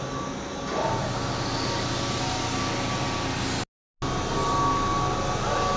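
Keihan 8000-series electric train running, a steady mechanical noise with a few held hum tones that swells louder about half a second in. The sound cuts out completely for a moment near the middle.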